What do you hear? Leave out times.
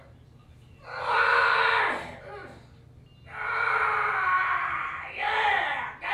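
A man's loud, wordless groans and yells in five bursts.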